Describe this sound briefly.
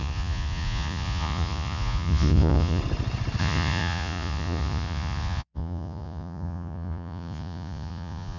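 Dirt bike engines on a gravel road.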